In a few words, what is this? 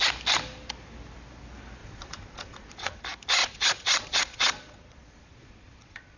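cordless driver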